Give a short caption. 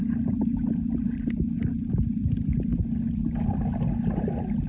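Underwater audio from a camera held under the surface over a coral reef: a steady low hum and rumble, with frequent sharp clicks and crackles.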